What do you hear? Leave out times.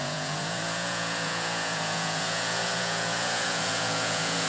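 Modified pulling tractor's engine running hard at full throttle under load as it pulls the sled, a loud, steady note that wavers slightly in pitch.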